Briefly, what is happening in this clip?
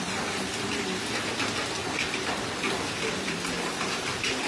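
Fat dripping from a whole pig roasting on a spit, crackling and popping on glowing charcoal: a steady patter of many small pops.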